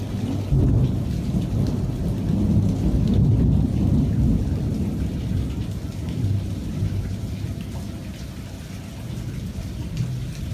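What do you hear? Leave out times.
Thunderstorm.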